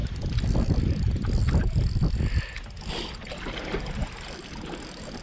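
Gusty wind buffeting the microphone with a heavy rumble that eases off about two and a half seconds in, leaving softer water and wind noise with scattered light clicks.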